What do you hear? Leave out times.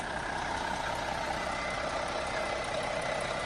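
Volvo hook-lift truck's diesel engine running.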